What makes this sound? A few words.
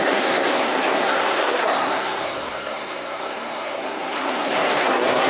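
ocean waves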